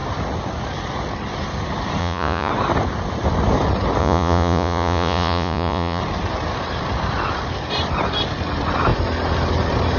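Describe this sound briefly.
Motorbike engine running at a steady road speed, a constant low hum, with wind rushing over the microphone.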